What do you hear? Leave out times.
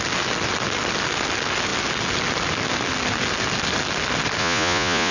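Steady rain falling: an even hiss with scattered faint drop ticks, unchanging throughout.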